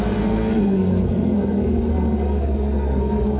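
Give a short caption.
Super Pro race truck's engine heard from inside the cockpit at racing speed, running hard and steady.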